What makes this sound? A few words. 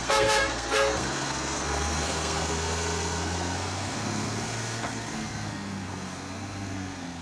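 truck horn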